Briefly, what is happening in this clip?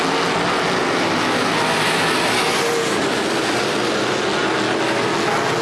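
Several race car engines running laps on an oval track, rising and falling in pitch as the drivers get on and off the throttle. The sound swells each time the field comes past, several times over.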